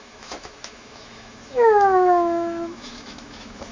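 One drawn-out animal call, about a second long, sliding down in pitch.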